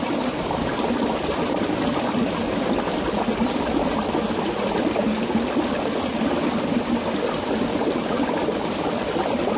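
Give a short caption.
Shallow rocky stream running over stones, a steady rush and trickle of water.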